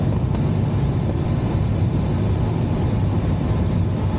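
Steady low drone of air rushing past a glider's canopy in climbing flight, with no changes in level.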